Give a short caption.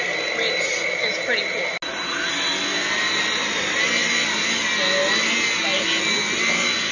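Shark Rocket cordless stick vacuum running with a steady whine, its brush head moving over a hardwood floor.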